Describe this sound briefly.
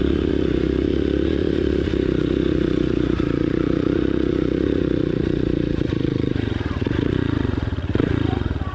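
Dirt bike engine running steadily at trail-riding speed, its note rising and falling a little with the throttle.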